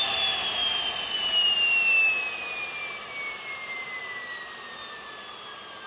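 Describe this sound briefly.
Solar T-62-32A small gas-turbine engine on an electric start attempt.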